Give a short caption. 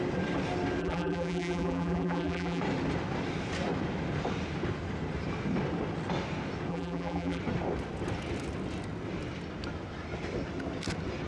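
The 140 C 231 Consolidation steam locomotive working a train away.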